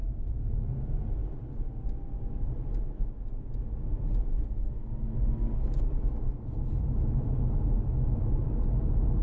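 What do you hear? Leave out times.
Mazda RX-8's rotary engine and tyre rumble heard from inside the car while driving.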